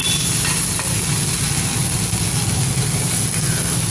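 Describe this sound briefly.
Diced capsicum and paneer sizzling in a little oil on a hot tawa, with a steady frying hiss.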